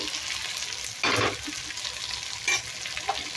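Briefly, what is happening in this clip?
Sautéed vegetables and toor dal sizzling faintly in a hot kadai, with a few sharp clinks of metal.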